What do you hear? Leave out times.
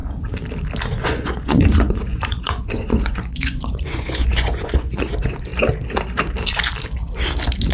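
A person chewing food close to the microphone: a steady run of wet mouth clicks and crunches throughout.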